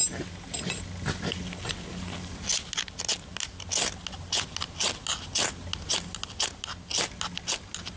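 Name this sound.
firesteel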